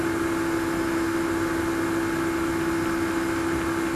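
Steady hiss with a constant low-pitched hum underneath, with no change through the whole stretch.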